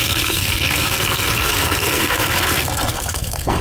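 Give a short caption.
Water being poured in a steady stream into a pot of diced bamboo shoots, splashing onto the pieces, to refill their soaking water.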